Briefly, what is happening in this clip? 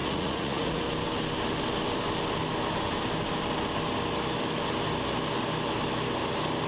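Grumman F7F Tigercat's twin Pratt & Whitney R-2800 radial engines.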